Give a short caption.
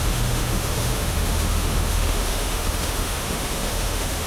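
Steady heavy rain falling and splashing on a wet city street, over a low rumble that swells and eases.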